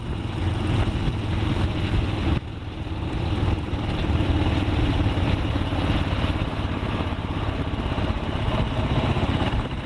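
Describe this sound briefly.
Kawasaki KLR dual-sport motorcycle's single-cylinder engine running at road speed, heard from the bike.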